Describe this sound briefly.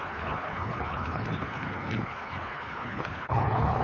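Outdoor road traffic: passing and running car engines with steady hum, the background changing abruptly several times.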